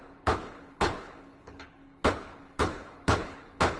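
Hammer blows on a high-carbon file welded to mild steel held in a vise: about seven sharp metal strikes roughly half a second apart, each ringing briefly, with a short pause about a second in. It is a hammer test of the weld, which holds.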